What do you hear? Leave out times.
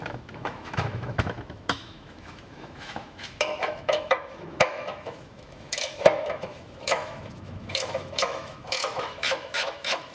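Hand ratchet clicking in quick runs as a 14 mm crossmember bolt is unscrewed, with scattered metallic knocks of the tool.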